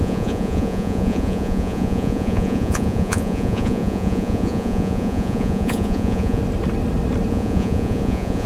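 Steady low hum inside a car cabin, with a few faint mouth clicks of someone chewing food.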